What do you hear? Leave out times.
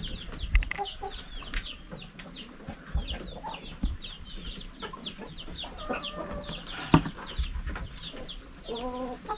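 Chickens in a coop: hens clucking now and then over constant quick, high chirping.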